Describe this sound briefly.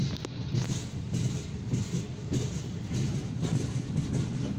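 Millat Express passenger coaches running slowly at about 20 km/h: a steady rumble of wheels on the rails, heard from an open coach doorway.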